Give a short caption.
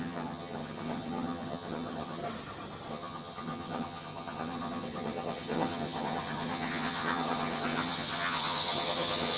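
Vintage HO-scale Mantua 0-4-0T model steam switcher running fast around the layout: its electric motor and gears whir and its wheels run on the rails.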